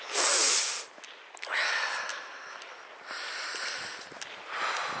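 A loud nasal sniff close to the microphone about half a second in, followed by three quieter breaths from the person holding the camera as she walks.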